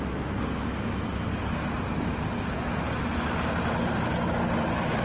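Highway traffic going by: a steady rush of tyres and engines with a low engine hum that grows a little louder over the second half.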